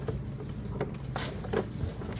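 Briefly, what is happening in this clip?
Towel rubbing and scattered plastic clicks and knocks as the machines are wiped dry by hand, over a steady low hum.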